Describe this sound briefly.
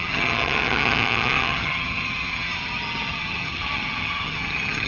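Can-Am ATV engine running under way, revving up and easing off several times as the throttle is worked.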